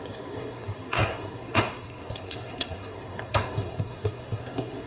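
A fork patting and pressing down a layer of diced herring: soft wet dabs, with three sharp clicks about one, two and three and a half seconds in.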